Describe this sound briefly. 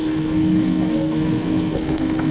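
Boat engine running at low speed.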